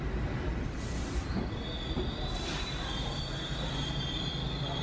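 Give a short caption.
R68 subway train entering an elevated station: a steady rumble of wheels on rails.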